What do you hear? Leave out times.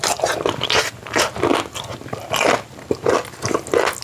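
Close-miked chewing and mouth sounds of a person eating biryani by hand: a continuous run of wet smacks and clicks.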